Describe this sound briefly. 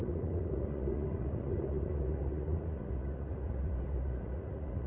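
Tugboat's diesel engines running steadily, heard from inside the wheelhouse as a constant low rumble and hum.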